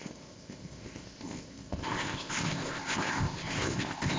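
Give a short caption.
Footsteps crunching on dry fallen leaves, with a bird repeating a short note over and over in the background.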